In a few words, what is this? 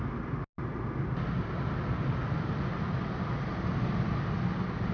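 car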